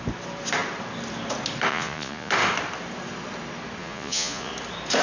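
Aluminium tube sections of a pole pruner's extension shaft being twisted and worked together by hand in their clamp coupling, to seat the locking pin. About five short scrapes and clicks come through, the loudest about two and a half seconds in.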